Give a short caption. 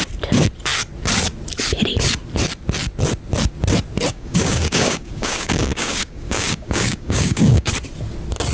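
Nail file scraping across fingernails in quick, repeated strokes, close to the microphone: the filing stage of a manicure, before buffing.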